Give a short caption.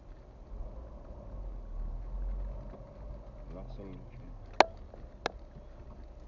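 Low, steady road and engine rumble inside a car's cabin while driving in city traffic.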